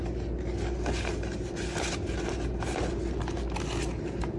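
Paper banknotes rustling faintly as they are handled and counted by hand, with a sharp click about three seconds in.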